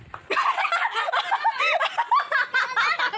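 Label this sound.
laughter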